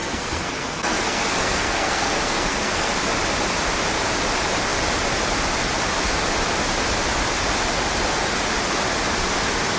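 Steady rush of a waterfall pouring into a pool, an even noise without pauses. It jumps abruptly louder about half a second in and drops back abruptly near the end.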